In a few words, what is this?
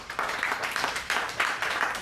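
applause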